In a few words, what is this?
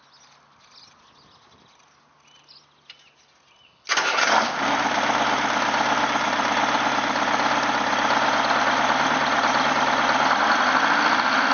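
diesel engine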